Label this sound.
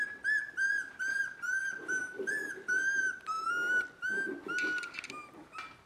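puppy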